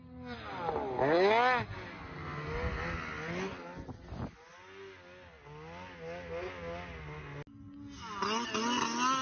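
Snowmobile engines revving as the sleds ride across snow, heard in a few short cuts. Near the start the pitch climbs steeply and falls away again. The middle holds a steadier drone, and the revs waver up and down near the end.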